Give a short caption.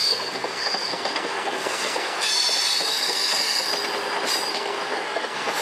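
A Virgin Super Voyager (Class 221) diesel-electric train passing close at moderate speed.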